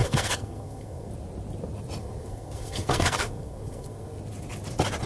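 Kitchen knife slicing through a rolled egg omelette and knocking on a wooden cutting board, three short knocks: near the start, about three seconds in, and near the end.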